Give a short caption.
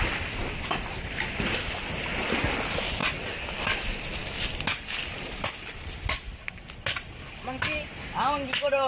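Wood being chopped with a blade.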